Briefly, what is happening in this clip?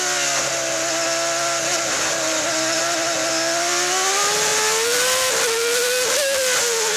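Onboard sound of a Williams Formula One car's Renault V10 engine at racing speed. The note repeatedly sinks in long falls and climbs again, with sudden steps at the gear changes, as the car slows for corners and accelerates out of them.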